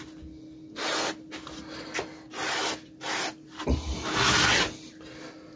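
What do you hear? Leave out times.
Wood and MDF panels being handled and worked on a workbench: a string of short, irregular rubbing and scraping strokes.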